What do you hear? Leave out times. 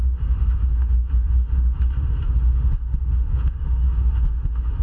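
Steady loud rush of riding a bicycle through city traffic, picked up by a bike-mounted GoPro Hero 3 Black: low wind and road noise with car engines running alongside.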